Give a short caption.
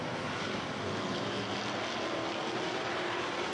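A pack of classic-class dirt-track race cars running at racing speed, their engines rising and falling in pitch as the drivers work the throttle on an awfully slick track.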